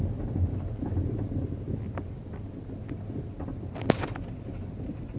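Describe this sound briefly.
Low rumble of wind buffeting a phone's microphone, with a few sharp clicks as the phone is handled.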